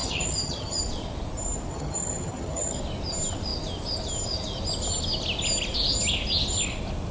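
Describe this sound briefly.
Birds chirping in repeated phrases of quick, high, falling notes over a steady background hiss.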